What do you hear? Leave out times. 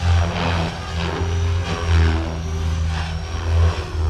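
Blade Fusion 360 Smart electric RC helicopter flying at high head speed: a steady motor and rotor whine over a low blade beat. The pitch sweeps down and back up several times as it swoops past and manoeuvres.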